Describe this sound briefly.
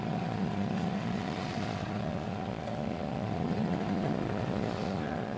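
Mercedes-Benz Citaro city bus standing at a stop with its engine idling.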